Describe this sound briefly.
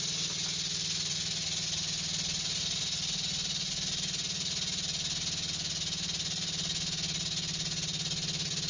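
Hydraulic press pump running steadily while the ram slowly presses down on a roll of bubble wrap: an even, rapid pulsing drone with a bright hiss over it.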